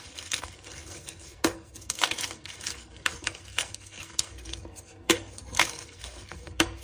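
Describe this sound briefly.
Dyed gym-chalk blocks crushed and crumbled by hand: many irregular, crisp crunches and crackles as the blocks break into crumbs and powder.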